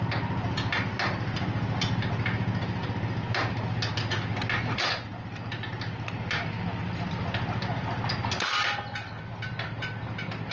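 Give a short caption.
Sharp metallic clicks and clanks, scattered irregularly, from hand tools and a motorcycle exhaust muffler being fitted.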